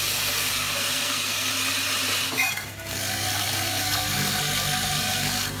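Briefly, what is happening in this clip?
Vibratory bowl feeders of a screw packing machine running: a steady low electromagnetic hum under the dense rattle of steel screws jostling along the bowl tracks.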